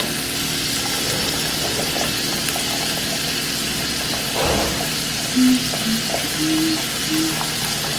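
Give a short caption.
Steady sizzle of chow mein frying in a large pan as julienned carrot and chayote are dropped in by hand.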